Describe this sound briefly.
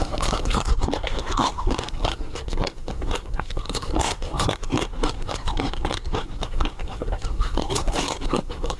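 Close-miked eating of tanghulu, fruit coated in hard sugar candy: the glassy candy shells crack and crunch in quick, dense crackles as they are bitten and chewed, mixed with wet chewing of the fruit inside.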